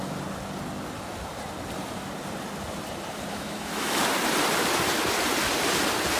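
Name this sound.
floodwater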